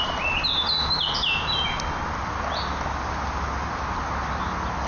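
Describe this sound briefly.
Woodland birdsong.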